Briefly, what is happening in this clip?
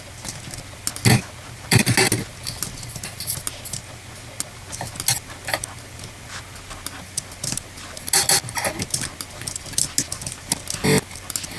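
Irregular clicks and taps from a computer mouse and keyboard, with a few sharper knocks among them.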